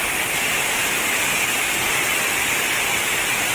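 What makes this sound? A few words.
waterfall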